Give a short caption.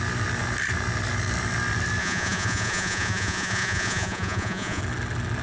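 Foot-controlled variable-speed flex-shaft rotary tool whining as its shaped burr grinds a pocket into the worn hard rubber bite plate of a metal Otto Link saxophone mouthpiece.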